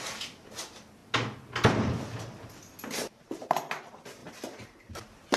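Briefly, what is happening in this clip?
Irregular knocks, clatters and scuffs in a small room: a glass-paned entrance door being handled and footsteps on a tiled floor.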